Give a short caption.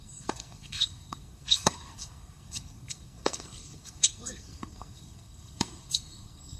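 Tennis balls struck by rackets and bouncing on a hard court during a rally.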